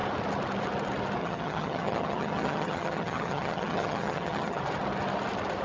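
Jet ski engine running at a steady cruise, a constant droning hum, over a rushing haze of wind and water noise.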